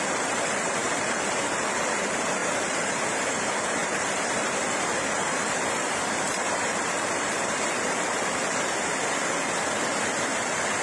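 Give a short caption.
Flowing water rushing steadily, an even unbroken wash of noise.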